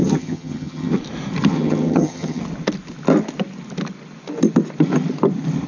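Irregular knocks and clicks from handling aboard a plastic sit-on-top fishing kayak, a dozen or so scattered taps and bumps.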